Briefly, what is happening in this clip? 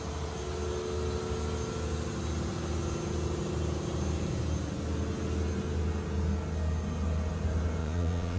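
Engine-room machinery of a longline fishing boat running.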